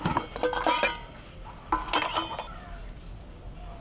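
Stainless-steel tiffin box, used as a steamer, having its lid prised open by hand: two bursts of metallic clinks with brief ringing, the first just after the start and the second about two seconds in.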